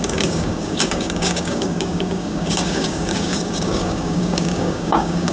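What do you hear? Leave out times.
Origami paper being folded and creased by hand: faint rustling and crinkling, with scattered sharp ticks as creases are pressed and flaps snap over, above a low steady hum.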